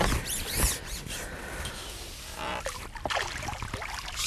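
Water splashing and sloshing as a landing net is dipped into a lake and a small mirror carp swims out of it, with a louder splash near the end.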